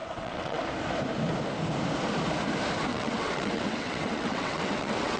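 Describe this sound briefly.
Keikyu electric train passing close by on the near platform track at speed.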